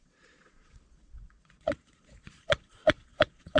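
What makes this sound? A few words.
fuel bottle pump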